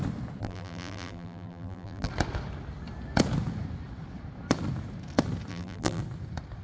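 Fireworks display: bursts going off with sharp bangs, about nine at irregular intervals, some ringing on briefly after the bang.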